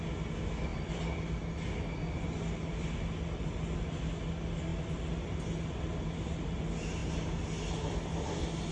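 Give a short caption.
Budapest M4 metro train (Alstom Metropolis) heard from inside the car while running through the tunnel: a steady loud rumble with a constant low hum.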